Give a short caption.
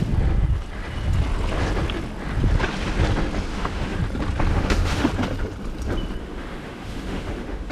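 Mountain bike ridden fast on a dirt flow trail: heavy wind rumble on the microphone, with tyre noise and the bike's rattles and knocks over bumps.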